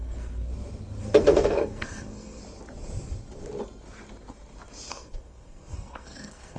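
A BMW touring motorcycle's engine idles for the first half-second and then cuts out. Quiet clicks and knocks follow as the bike is parked, with a short voiced sound about one and a half seconds in.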